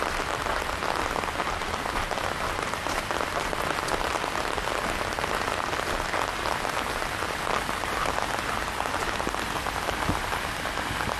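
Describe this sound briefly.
Steady rain falling: a dense, even hiss of drops with scattered sharper drip ticks.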